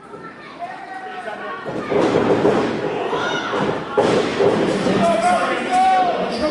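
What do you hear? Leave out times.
Several heavy thuds of wrestlers' bodies hitting the canvas of a wrestling ring, over people shouting in the hall.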